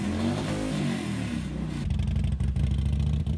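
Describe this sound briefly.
V-twin cruiser motorcycle engine running and revving, its pitch climbing as the bike accelerates and dropping off as it rides past. The sound changes abruptly a few times.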